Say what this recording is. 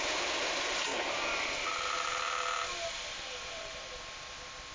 ibm personal system 2 power on self test bootstrapping power off
This is IBM personal system 2 computer powering on, tthen POST, bootstrap and lastly power off.